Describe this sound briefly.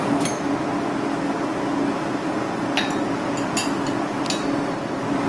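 Steady kitchen background hum, with a few light clinks of a metal spoon against porcelain bowls as an egg yolk is scooped out and moved.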